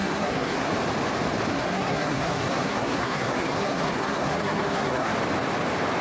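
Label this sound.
surf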